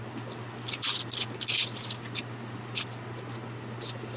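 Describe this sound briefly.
Paper pages of an old Oxford Bible rustling and crinkling as they are handled and turned.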